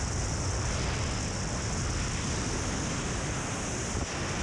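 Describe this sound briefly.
Loud, steady wind roar from the rushing airflow over a camera in wingsuit freefall.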